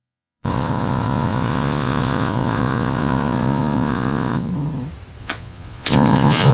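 A cat growling low and steady, a warning to the hand reaching for the treat bag it is guarding. The growl breaks off about four and a half seconds in, then starts again near the end with sharp crackles of the plastic treat bag.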